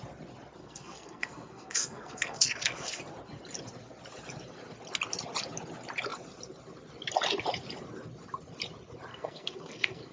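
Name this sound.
fish splashing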